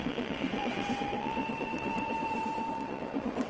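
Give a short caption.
Gauge 1 model steam train running past with a fast, even rhythmic clatter.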